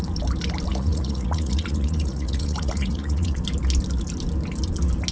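Dirty washing-machine drain water dripping and trickling at the standpipe, in irregular small drips over a steady low rumble.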